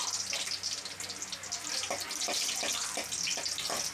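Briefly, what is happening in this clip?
Dried red chillies sizzling and crackling in hot oil in an aluminium kadai, with a steel spoon clicking and scraping against the pan as they are stirred.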